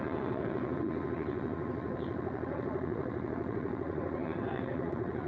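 A motor or engine running steadily, a low hum with a fast, even pulse, which cuts off abruptly just before the end.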